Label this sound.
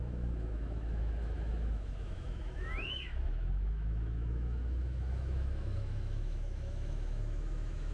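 boat engine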